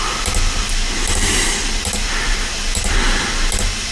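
Computer mouse clicking about five times, mostly in quick pairs, over a low steady hum.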